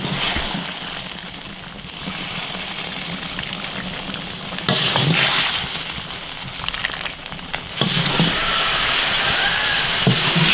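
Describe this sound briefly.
Spicy bullfrog and fish-head stew sizzling and bubbling in an iron wok, with a few sharp clinks of the ladle against the metal.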